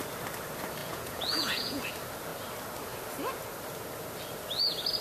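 A bird singing a short phrase of high arched notes, twice, about three seconds apart.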